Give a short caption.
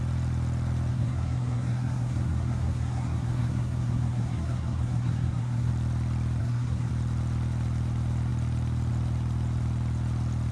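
Kawasaki W800 Street's air-cooled parallel-twin engine through its stock exhaust, running steadily at a cruise.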